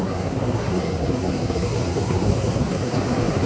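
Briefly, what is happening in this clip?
Ocean surf: waves breaking and washing up the beach.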